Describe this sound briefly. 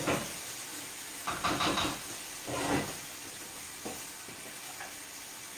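Kitchen clatter at a gas stove: pots, a pot lid and a metal skimmer knocked and set down in a few separate clanks.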